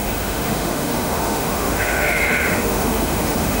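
A faint, short sheep bleat with a quaver in it, about halfway through, over a quiet background.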